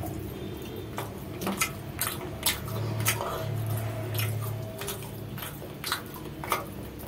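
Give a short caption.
Close-miked wet eating sounds: fingers squelching rice into mustard fish gravy on a plate, and chewing with moist mouth smacks. It comes as an uneven run of small sticky clicks.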